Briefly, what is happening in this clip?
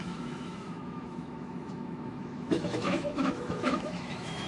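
Cutex TBC-127VF vertical blind cutting machine running with a steady hum.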